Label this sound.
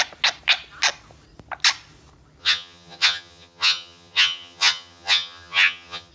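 parakeet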